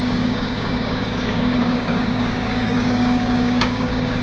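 Heavy diesel engines of a tracked excavator and a loaded dump truck running steadily in a low drone. A single sharp click comes about four seconds in.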